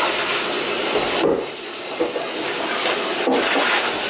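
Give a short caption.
Water running and splashing in a kitchen sink, with knocks and clatter throughout.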